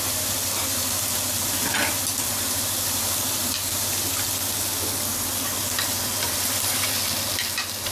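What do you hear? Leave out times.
Sausage slices and onion sizzling in a hot nonstick frying pan. Wooden chopsticks stir them, clicking and scraping against the pan.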